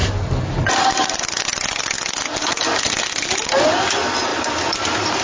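Bearing being pressed out of a ZF power steering box housing with a socket in a shop press. About half a second in, dense crackling and creaking starts and runs for some three seconds as the bearing gives, then two sharp metallic clicks follow.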